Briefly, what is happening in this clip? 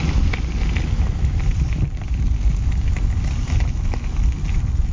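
Ninebot One E+ electric unicycle's tyre rolling over a gravel and dirt trail, giving a dense crackle of small grit ticks over a steady low rumble of wind buffeting the microphone.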